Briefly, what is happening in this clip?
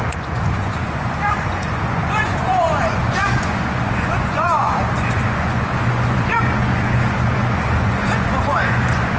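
A dog barking and yipping a few times in short calls.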